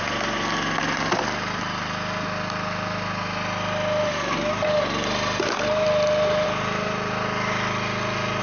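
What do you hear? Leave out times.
Split-Fire 3490 log splitter's small gas engine running steadily while splitting firewood, with a few sharp cracks and knocks of wood.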